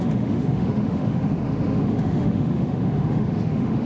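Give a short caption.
Steady cabin noise of a Boeing 777-300ER airliner in flight: an even, deep rushing of engines and airflow that holds constant throughout.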